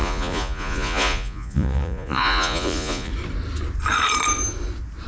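Steel hand tools clinking and scraping as a breaker bar and socket work a loosened flywheel nut, with a few short knocks and one ringing metallic clink about four seconds in.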